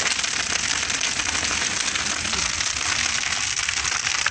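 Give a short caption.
Large wooden bonfire burning, a steady dense crackling and hissing of the flames.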